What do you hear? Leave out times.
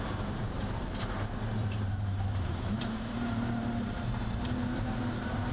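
BMW E30 325's inline-six engine under hard acceleration on track, heard from inside the stripped, caged cabin.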